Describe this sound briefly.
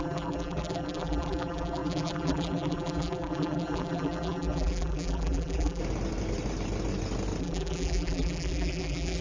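Tractor-driven groundnut (peanut) thresher running steadily under load, a continuous mechanical drone with a constant hum as threshed peanuts stream out of its chute.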